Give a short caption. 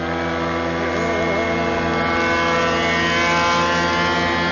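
VéloSolex moped's two-stroke engine running steadily.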